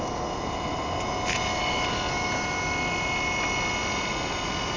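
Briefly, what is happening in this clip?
Celestron NexStar 8SE's motorized go-to mount slewing to a new target.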